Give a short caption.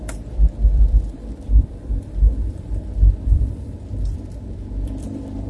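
Car cabin noise while driving in the rain: an uneven low road rumble.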